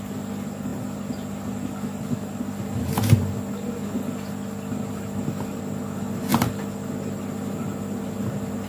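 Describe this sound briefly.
Kitchen knife cutting carrot on a plastic cutting board.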